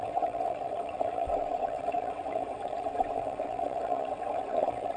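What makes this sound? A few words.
stream water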